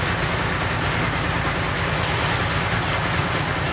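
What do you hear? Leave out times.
An engine running steadily, an even low hum with no change in speed.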